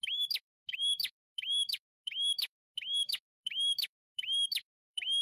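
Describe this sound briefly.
Prinia (prenjak) call repeated in a quick series of short, identical chirps, each a brief arching note.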